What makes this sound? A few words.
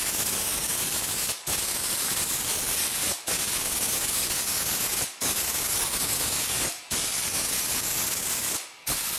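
spray gun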